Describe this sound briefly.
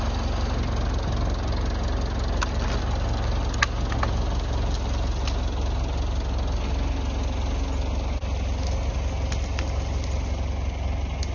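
Massey Ferguson MF 30 tractor's engine running.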